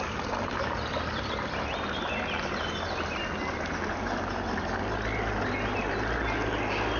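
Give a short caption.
Outdoor ambience by a pond: a steady hiss with a low rumble, and a few faint bird chirps.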